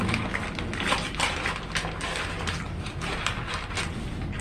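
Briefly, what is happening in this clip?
A person chewing a big mouthful of shawarma close to the microphone: irregular wet smacks and crunching clicks from the mouth, one after another with no pause.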